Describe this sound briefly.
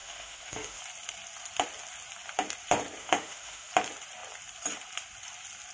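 Edible gum (dink) frying in hot ghee in a kadhai.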